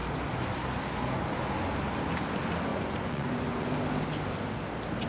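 Steady traffic noise from cars on a city street.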